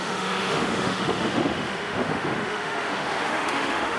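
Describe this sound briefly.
Road traffic passing close by over a level crossing, engines and tyres swelling and fading as each vehicle goes by.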